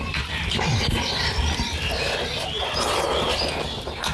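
Eating by hand from steel plates: chewing and wet lip smacks as rice is mixed and eaten, with a few sharp clicks, the loudest about a second in and near the end.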